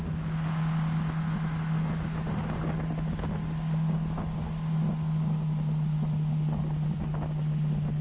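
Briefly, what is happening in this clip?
Outboard motor on an aluminium fishing boat running steadily at speed, a constant drone under the rush of wake water and wind on the microphone.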